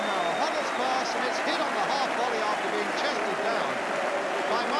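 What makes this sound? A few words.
crowd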